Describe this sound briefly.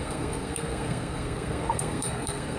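Thin stirring rod clinking against the inside of a small glass jar as model paint is stirred.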